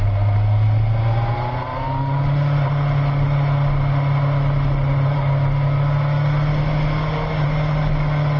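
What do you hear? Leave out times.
A motorcycle engine running on a winding mountain descent, its note rising and falling slowly as the throttle is opened and closed through the bends, over steady road and wind noise.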